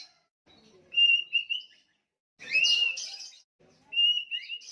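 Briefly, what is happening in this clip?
Sooty-headed bulbul (kutilang) singing.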